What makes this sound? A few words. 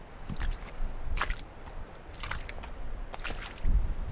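footsteps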